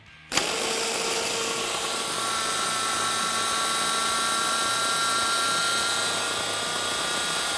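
Electric food processor motor switched on under half a second in, running steadily for about seven and a half seconds as it grinds a crumbly mixture with butter. Its whine climbs slightly, then winds down as it is switched off near the end.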